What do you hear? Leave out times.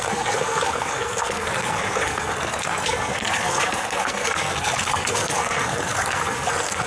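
Running water trickling steadily, with occasional light clinks, as dishes are washed under it.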